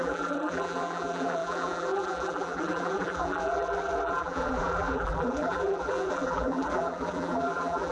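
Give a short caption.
900-horsepower short-course off-road race truck's engine at full race pace, heard from inside the cab, its revs rising and falling over and over as the throttle is worked through the course.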